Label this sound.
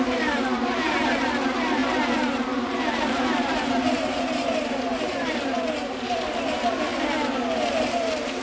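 race car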